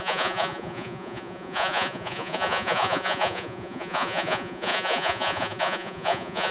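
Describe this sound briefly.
FII 3x3 speedcube lubricated with shock oil being turned rapidly one-handed: fast runs of plastic clicking as the layers snap round, broken by short pauses, with a few louder knocks.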